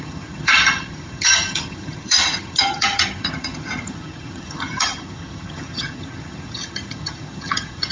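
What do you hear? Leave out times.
Metal serving spoons clinking and scraping against ceramic bowls and plates as food is dished out. The sharp clinks come scattered and irregular.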